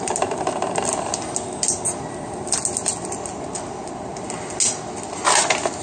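Plastic wrappers of Warheads sour candies crinkling and clicking as they are unwrapped by hand, with irregular sharp ticks.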